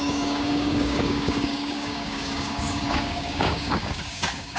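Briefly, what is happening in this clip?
Bucher side-loader garbage truck's hydraulic arm lifting and emptying a wheelie bin.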